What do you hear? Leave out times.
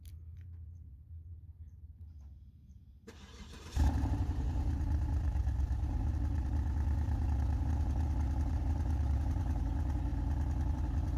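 2006 Cadillac DTS 4.6 L Northstar V8 cold start, with the exhaust resonator removed.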